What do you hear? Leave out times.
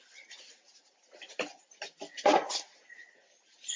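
Scattered rustling and crackling in dry leaf litter, with a few sharp knocks.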